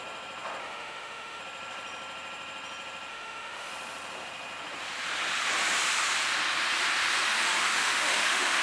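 MP73 rubber-tyred metro train standing at the platform with a steady hum of several tones. About four and a half seconds in, a loud, even hiss swells up and holds as the train pulls away.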